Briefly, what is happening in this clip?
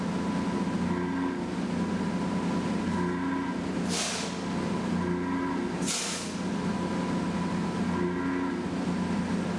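Loram rail grinder LRG-32 grinding the rails: a loud, steady mechanical drone from the machine's engines and grinding units, broken several times by short bursts of hiss.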